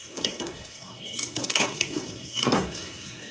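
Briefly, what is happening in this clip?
Steel spoon scraping and clinking against a metal cooking pot as shredded vegetables and chicken are stirred, with sizzling underneath.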